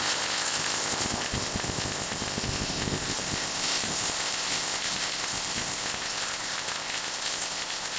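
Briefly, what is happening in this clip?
Slices of giant puffball mushroom sizzling softly in a cast iron pan over a campfire, with faint crackles from the fire.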